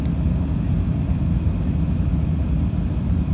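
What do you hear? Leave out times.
Steady low rumble of an Airbus A380-861 heard inside the cabin during the climb after takeoff: its four Engine Alliance GP7270 engines at climb power, with the rush of air over the wing.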